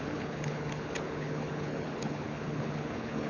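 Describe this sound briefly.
A steady mechanical hum with a few faint low tones in it.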